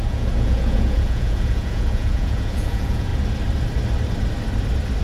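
Steady low rumble inside the cab of a manual Kia truck as it rolls and slows with the clutch pressed: the engine running at idle under road and tyre noise.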